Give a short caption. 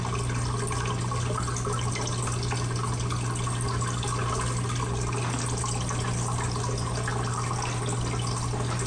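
Water trickling and dripping steadily through a sand-tank groundwater model, over a steady low hum.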